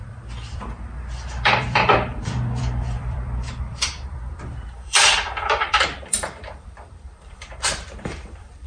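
Metal clicks and clinks of a 9/16 wrench working loose the bolts on top of a car's front strut tower, coming in irregular groups, with a sharp metallic clink about four and a half seconds in that is the loudest.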